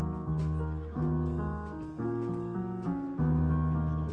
Wipperfürth, Marktplatz - teenage jazz band probe / rehearsal